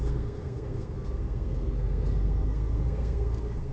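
Semi-trailer truck's engine running while driving, heard from inside the cab as a steady low rumble.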